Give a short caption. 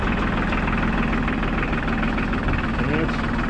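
New Holland TC33D compact tractor's diesel engine running steadily, just started on a newly fitted universal ignition switch.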